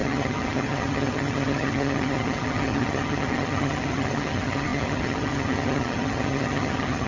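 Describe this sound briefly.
Primus P6 commercial front-loading washing machine spinning at a constant speed in its final spin, a steady motor hum and drum whir.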